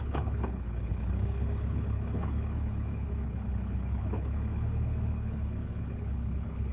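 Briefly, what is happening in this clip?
New Holland 555E backhoe loader's diesel engine running steadily as the machine drives slowly and turns, with a steady high whine over the engine hum. A few sharp knocks or clanks break in.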